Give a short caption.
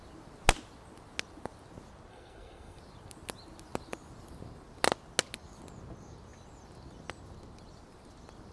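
Wood campfire crackling: a dozen or so sharp pops at irregular intervals.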